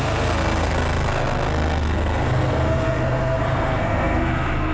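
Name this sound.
diesel locomotive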